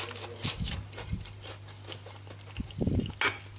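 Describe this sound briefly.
Crisp kerupuk crackers being bitten and chewed: a few sharp crunches.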